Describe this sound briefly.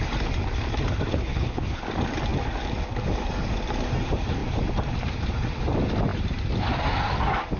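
Wind buffeting the microphone over the steady rumble of mountain-bike tyres on a rough dirt trail, with the bike rattling over bumps.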